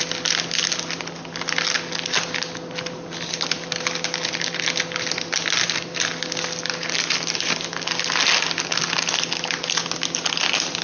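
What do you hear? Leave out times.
A packet of powdered baking mix crinkling and crackling in irregular spurts as it is handled and worked open. A steady low hum sits underneath.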